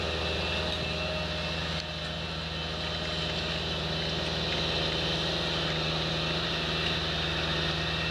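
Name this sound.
tractor engine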